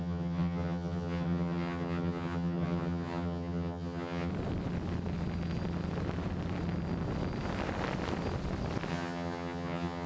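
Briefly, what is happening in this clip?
DJI Phantom quadcopter's motors and propellers humming steadily, picked up by the GoPro mounted on the drone, with wind buffeting the microphone.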